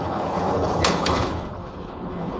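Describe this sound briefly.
Three-pound beetleweight combat robots fighting in an enclosed arena: a steady mechanical rumble under many irregular sharp knocks and clattering impacts.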